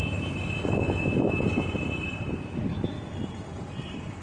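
Wind buffeting the microphone and road noise while riding on a two-wheeler, with a thin steady high tone through the first half. The rumble eases off toward the end.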